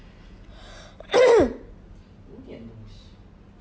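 A cat gives one short, loud burst that falls steeply in pitch, about one and a half seconds in. A softer noisy burst comes near the end.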